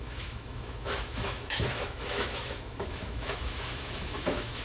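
Scattered light knocks and clicks, with one sharper click a little under two seconds in, over a low steady hum.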